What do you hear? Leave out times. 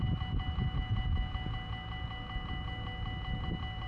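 Dutch level-crossing warning bell ringing in rapid pulses while the barriers lower.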